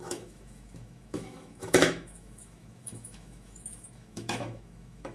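Scissors cutting fabric: a few separate metallic snips and clinks, the loudest about two seconds in.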